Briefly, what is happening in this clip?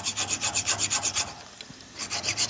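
Small hand file rasping quickly back and forth on a steel electric-motor shaft clamped in a vise, cutting a flat for the sprocket to slide onto.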